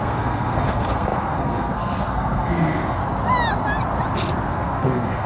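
Steady wind rumbling on the microphone, with a short run of quick descending bird calls about three and a half seconds in.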